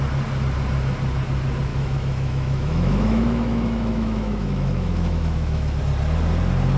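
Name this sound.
vehicle engine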